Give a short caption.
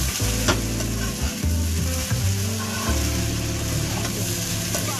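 Fried rice sizzling in a hot non-stick wok while a spatula stirs and tosses it, with scattered scrapes and light knocks of the spatula against the pan.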